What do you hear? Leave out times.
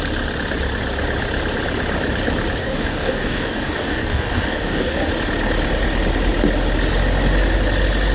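Kia Sorento SUV's engine running steadily at low revs in normal first gear, four-wheel drive with the centre differential locked, as it crawls up a steep gravelly hill.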